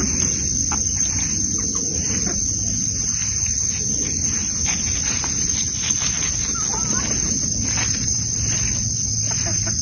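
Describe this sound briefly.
Steady, high-pitched insect chorus from crickets, with a few faint clucks and rustles from foraging chickens.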